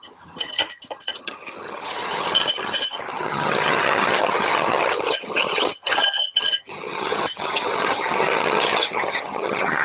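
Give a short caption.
Metal motorcycle fork parts clinking and ringing as they are handled and set down, many separate clinks with short high rings, with rustling handling noise between them.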